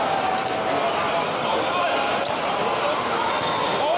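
Footballs being kicked on a hard outdoor five-a-side court, with a sharp knock of a kick about halfway through, over voices of players calling out.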